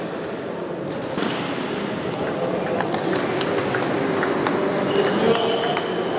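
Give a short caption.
Table tennis ball being hit back and forth in rallies: repeated sharp clicks of the ball on the rackets and the table, with voices chattering throughout.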